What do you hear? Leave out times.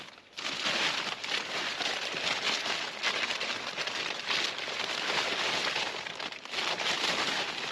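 Camping gear in fabric bags rustling and crinkling as it is handled and pulled out, in uneven surges with short pauses.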